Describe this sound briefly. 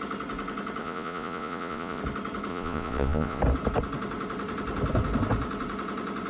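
Ricoma MT-2002-8S multi-needle embroidery machine stitching through a terry kitchen towel: a fast, even mechanical clatter of the needle with a steady whine underneath.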